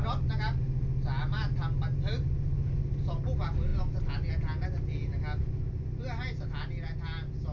In the train from Bangkok to Surathani the conductor is explaning something in quite some length (5 min.?) directly (not via intercom) to the travelers. I the end his translation for me says: no smoking.